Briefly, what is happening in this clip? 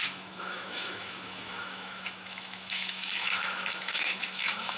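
Dry dog kibble clicking as it is picked off a plate, and a Shiba Inu crunching the pieces, in scattered sharp clicks and crunches.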